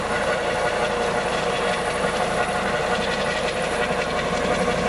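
Airbus EC155 twin-turbine helicopter hovering: a steady rotor and turbine noise with a constant whine that holds level throughout.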